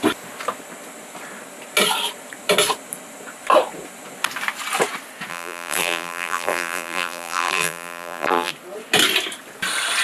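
Dishes and cutlery clinking now and then, about eight sharp clinks spread unevenly, with a steady rushing noise starting near the end.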